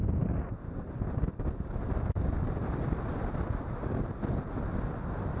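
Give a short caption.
Loud, steady rush of wind buffeting a camera microphone in flight under a paraglider, heaviest in the low rumble.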